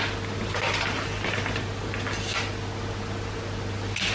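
Soft rustling of a kraft paper envelope being handled, with a few light paper clicks as a sticker is pressed onto it, over a faint steady hum.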